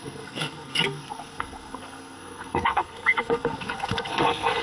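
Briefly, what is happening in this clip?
Underwater sound of a scuba diver breathing out: several bursts of bubbles, with scattered sharp clicks and a faint steady hum underneath.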